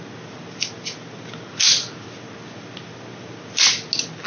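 Sharp little clicks and snaps of a small 3D-printed plastic hat being handled, its brim separate from the crown. There are scattered single clicks, the loudest about two seconds in and just before the end.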